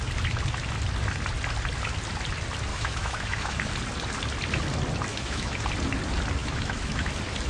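Steady rain falling, with many separate drops heard through the even hiss and a low rumble underneath.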